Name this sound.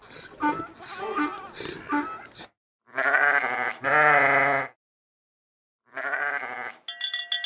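sheep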